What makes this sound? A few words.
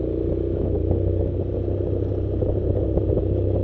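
motorcycle engine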